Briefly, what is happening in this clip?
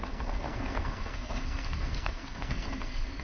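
Wind rushing over an action camera's microphone with a low rumble, mixed with the crunch and clatter of mountain-bike tyres and frame over a rough dirt trail.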